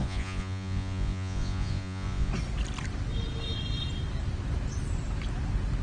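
Water sloshing and lapping around a person wading chest-deep in a pond, over a steady low rumble, with a few faint clicks.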